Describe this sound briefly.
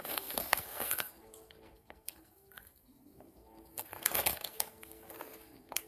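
Crinkling of a Cheetos Crunchy Flamin' Hot snack bag being handled, with crunching of the chips being eaten.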